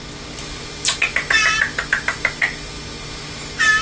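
Young blue jay giving a quick run of short, high-pitched begging calls about half a second in, lasting about a second and a half, then one more short call near the end.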